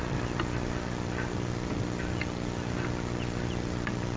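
Wood duck ducklings peeping faintly now and then, with a louder peep about four seconds in, over a steady low hum.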